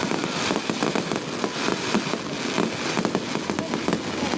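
Fireworks display: aerial shells bursting and crackling in a rapid, irregular string of sharp bangs, several a second.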